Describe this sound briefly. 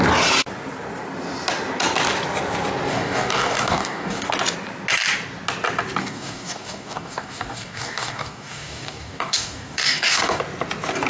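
Small laptop case screws being turned out with a screwdriver and dropped into a plastic parts tray: irregular sharp clicks and ticks, a few of them louder.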